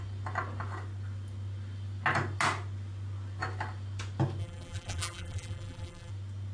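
Short, sharp clicks and knocks of kitchen handling: hands on a plastic blender jar and a hen's egg being cracked open, the loudest knock about two and a half seconds in. A steady low hum runs underneath.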